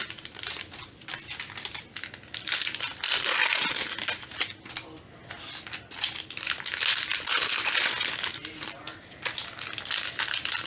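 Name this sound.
plastic wrapper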